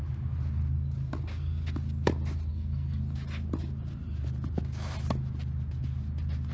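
Tennis ball being hit back and forth on a clay court: several sharp knocks of racquet strikes and bounces, the loudest about two seconds in, with scuffing footsteps on the clay and a short scrape around five seconds in, over a steady low hum.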